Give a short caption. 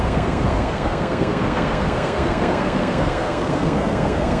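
Small ocean waves washing and splashing against the rocks and sandbags of a beach groin, with wind buffeting the microphone.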